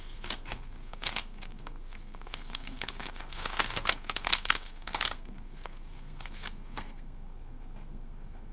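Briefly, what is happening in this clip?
Plastic blind bag being crinkled and torn open by hand, a quick run of sharp crackles and rustles.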